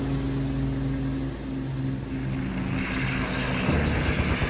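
Propeller aircraft piston engine droning steadily, turning louder and rougher about three and a half seconds in.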